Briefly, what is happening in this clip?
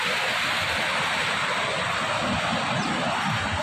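Steady rush of a fast mountain river running white over rocks, with wind buffeting the microphone in a low, uneven rumble.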